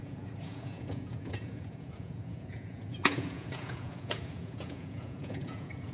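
Badminton rally: rackets hitting the shuttlecock in sharp smacks about once a second, the loudest about halfway through, over steady arena background noise.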